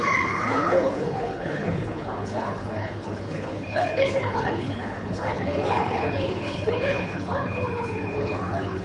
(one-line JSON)
{"title": "Fourni, Griechenland - Seitenstrasse", "date": "2003-05-09 17:11:00", "description": "Am Abend in einer Seitenstrasse. Die Insel ist Autofrei.\nMai 2003", "latitude": "37.58", "longitude": "26.48", "altitude": "13", "timezone": "Europe/Athens"}